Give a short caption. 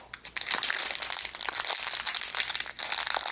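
Clear plastic candy wrapper crinkling and crackling as it is peeled and twisted open by hand, with a couple of brief pauses.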